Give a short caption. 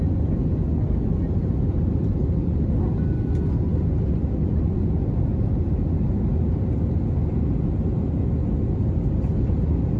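Airbus A320 jet engines at takeoff thrust, heard from inside the cabin over the wing.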